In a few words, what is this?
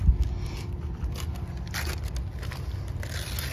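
wrapping paper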